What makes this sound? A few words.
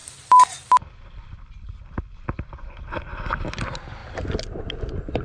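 beeper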